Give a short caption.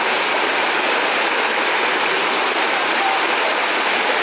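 River water rushing steadily over shallow rapids and riffles.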